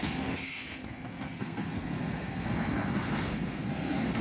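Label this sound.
freight train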